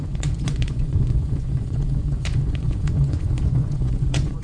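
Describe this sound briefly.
Large campfire burning with flames, crackling with irregular sharp pops over a steady low rumble.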